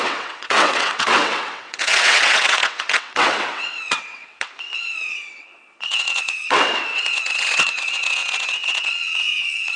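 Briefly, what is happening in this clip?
Fireworks display.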